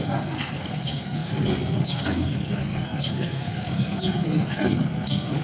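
Automatic baozi (stuffed steamed bun) forming machine running: a low motor hum under a steady high-pitched whine, with a short high chirp repeating about once a second.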